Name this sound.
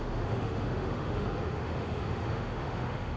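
engine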